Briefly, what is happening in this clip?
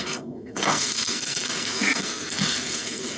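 A metal spatula scraping against a stainless steel frying pan to loosen and turn a pancake, over the sizzle of the frying batter.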